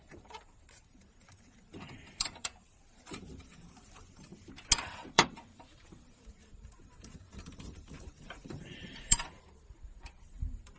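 Sharp metal clinks of a spanner working at the crankshaft pulley of a Maruti Suzuki Alto engine during tappet adjustment: two about two and a half seconds in, two more around five seconds, and one near the end. Short rasping squeaks come just before the first and last clinks.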